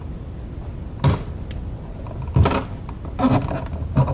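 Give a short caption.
Gloved hands working wires, a wall receptacle and lever-nut connectors in an electrical box: rustling and small ticks.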